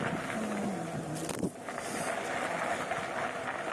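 Steady rolling rattle of a bicycle being ridden, with wind on the microphone; a brief low hum of a voice about half a second in, and a short lull just before two seconds.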